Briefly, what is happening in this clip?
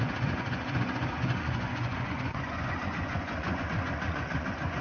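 2001 Yamaha 225 HP OX66 Saltwater Series outboard, a V6 two-stroke, idling steadily in a test tub of water after a cooling-system flush and a new water pump.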